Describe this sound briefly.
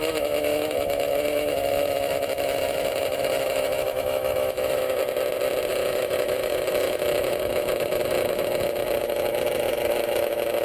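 The on-board vehicle's engine running steadily at low speed, its pitch drifting gently up and down.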